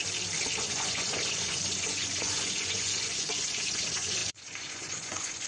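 Fried curry spice paste sizzling in oil in a pot as coconut milk is stirred in, with a steady hiss and light clicks of the spoon. About three-quarters of the way through it cuts off abruptly and a fainter hiss follows.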